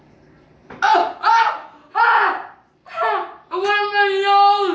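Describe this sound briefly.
A child's wordless cries: about six loud vocal outbursts.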